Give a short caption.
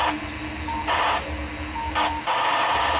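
FM hiss from a handheld dual-band radio's speaker tuned to the SO-50 satellite downlink, repeatedly quieting and bursting back as a weak signal fades in and out.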